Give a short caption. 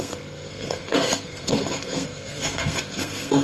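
Hands opening a cardboard box and handling the packing inside: irregular scrapes, taps and crinkles of cardboard and plastic wrap.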